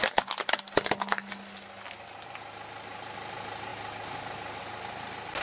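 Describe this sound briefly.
Car tyre rolling over and crushing plastic toys on concrete.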